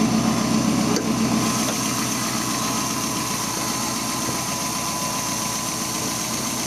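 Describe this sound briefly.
A Ford 302 small-block V8 with full-length headers idling steadily, with an even low pulse.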